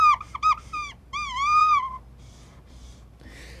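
Dry-erase marker squeaking on a whiteboard as it is stroked back and forth: a quick run of short squeaks, then one longer squeak that stops about two seconds in.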